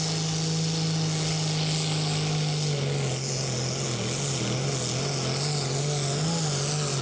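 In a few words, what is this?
tractor engine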